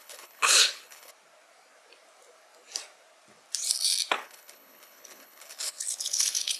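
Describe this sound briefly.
Dry, papery onion skin crackling as it is picked and peeled off a halved onion by hand, in several short bursts.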